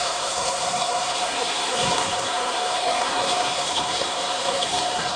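Brigii M1 handheld vacuum cleaner running and sucking up chip crumbs: a steady motor whine over the rush of air through the nozzle.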